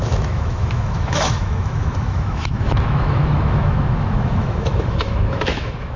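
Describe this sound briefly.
Skateboard wheels rolling on concrete with a steady rumble, broken by several sharp clacks and slaps of a board striking the ground.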